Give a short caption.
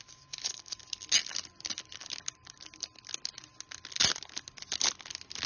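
Plastic wrapper of a Panini Prizm basketball card pack being torn open and crinkled by hand, in several spells of crackling separated by short pauses.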